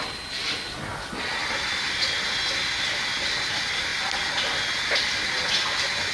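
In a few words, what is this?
water tap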